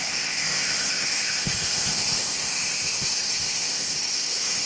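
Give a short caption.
A motor running steadily, with a constant hiss over a low hum.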